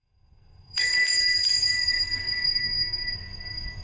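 A small metal bell hung on a wooden door, rung by the door swinging open: three quick strikes about a second in, then a high ringing that fades away.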